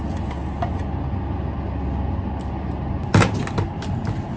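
A steady low hum, then about three and a half seconds in a sharp knock followed by a few lighter clicks as sliced sweet potatoes are laid into a plastic microwave steamer container.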